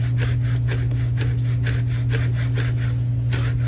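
Chef's knife slicing rolled fresh sage leaves into thin strips on a plastic cutting board, about three quick cutting strokes a second, over a steady low hum.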